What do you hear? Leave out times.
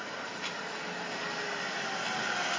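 Rubber-tyred Translohr guided tram passing close by.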